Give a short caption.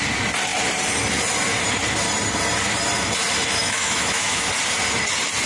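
CNC press brake running while bending sheet-steel cupboard panels: a steady machine din with a faint high whine.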